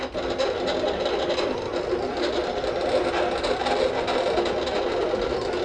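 A small motor-driven machine whirring steadily, stopping near the end.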